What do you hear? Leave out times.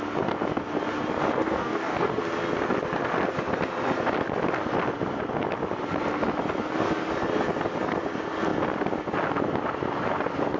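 Snowmobile engine running steadily at cruising speed along a trail, a constant drone that wavers slightly in pitch, with many small knocks and rattles throughout.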